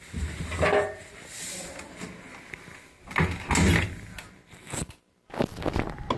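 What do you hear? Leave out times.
Siemens WM14N2L3 front-loading washing machine: soft fabric rustles as a towel is pushed into the drum.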